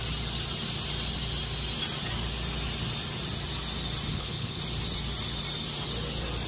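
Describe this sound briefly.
Pipe laser cutting machine cutting a steel pipe: a steady loud hiss over a low machine hum.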